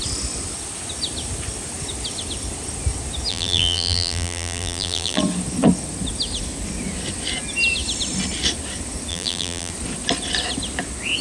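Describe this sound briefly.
Outdoor ambience with small birds chirping now and then over a steady low background, and a few sharp knocks and clicks from kitchen work at the table.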